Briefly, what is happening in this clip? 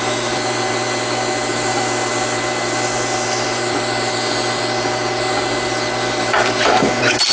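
Arc welder running on the turbo manifold.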